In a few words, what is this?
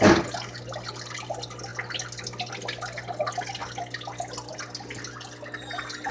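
waterfall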